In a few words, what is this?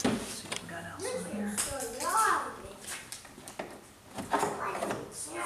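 door panel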